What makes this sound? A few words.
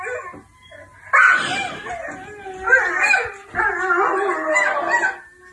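dog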